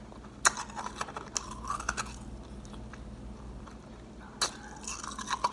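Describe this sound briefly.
Crushed ice being chewed close to the microphone.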